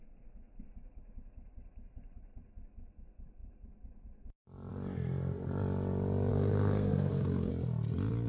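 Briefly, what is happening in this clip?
Dirt bike engine running as the bike rides away, its muffled firing pulses slowly getting quieter.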